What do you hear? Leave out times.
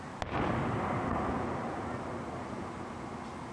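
Aerial fireworks shells bursting overhead.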